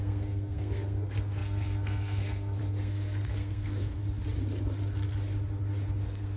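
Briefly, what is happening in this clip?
A fabric dust bag and the plastic wrapping on a handbag's handles rustling and crinkling as the bag is handled, over a steady low hum.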